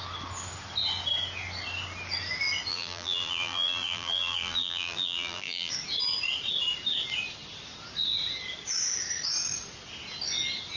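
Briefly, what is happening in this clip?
Woodland birds singing, a steady run of quick chirps and whistles.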